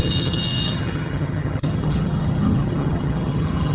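City traffic noise with a high, steady horn-like tone for about the first second. After an abrupt cut just under two seconds in comes riding noise from the Suzuki Access 125 scooter, its single-cylinder engine note rising as it gathers speed.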